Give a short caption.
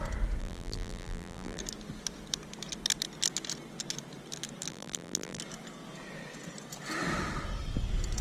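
Metal climbing gear, carabiners and quickdraws racked on a climber's harness, clinking and jangling in quick irregular clicks as he moves.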